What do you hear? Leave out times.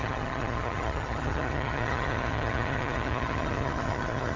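Belarus tractor's diesel engine running steadily as it hauls a trailer loaded with cassava along a muddy track.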